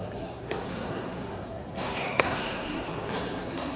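Badminton rally in a sports hall: several sharp racket hits on the shuttlecock, with short high squeaks of shoes on the court floor.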